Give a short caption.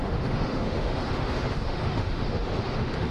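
Falcon 9's nine Merlin 1D first-stage engines firing during ascent.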